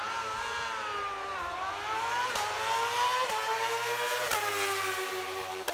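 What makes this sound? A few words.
motorcycle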